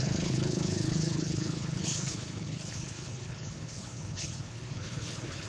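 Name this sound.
vehicle engine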